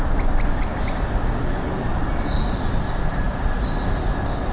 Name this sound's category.
Soundscapes > Nature